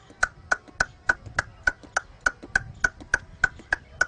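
Tongue clicks imitating a horse's hooves clip-clopping on a paved road as it pulls a tonga: a steady run of sharp clicks, about three or four a second.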